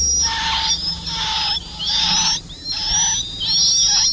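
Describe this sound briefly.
Chinese hwamei nestlings begging at the nest.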